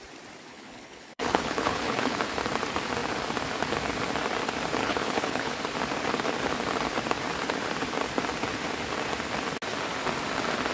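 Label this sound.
rain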